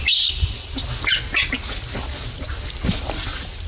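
Newborn baby macaque screaming in distress while an adult monkey pins it to the ground: short, high-pitched squeals, three loud ones in the first second and a half, then fainter cries.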